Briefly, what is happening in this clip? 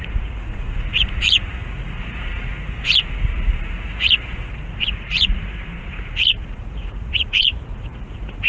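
House sparrows chirping.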